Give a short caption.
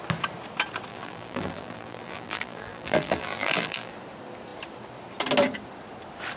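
Plastic airsoft guns being set down on and lifted off a plastic wheelie-bin lid: scattered short clacks and knocks, with a few louder clusters.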